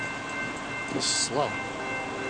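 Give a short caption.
A train rolling past, with a loud, steady rumble of wheels on rail.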